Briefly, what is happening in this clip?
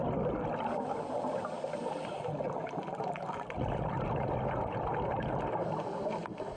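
A scuba diver's breathing through a regulator, heard underwater.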